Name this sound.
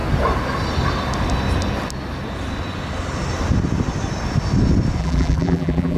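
traffic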